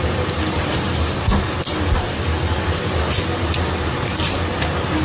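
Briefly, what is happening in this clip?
Small kitchen knife cutting grooves into a peeled pineapple to take out the eyes: scattered crisp clicks and scrapes of the blade in the firm flesh.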